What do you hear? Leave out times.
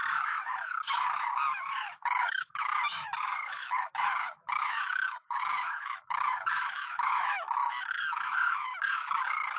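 A flock of demoiselle cranes calling continuously, many calls overlapping with no pause, broken only by a few brief gaps.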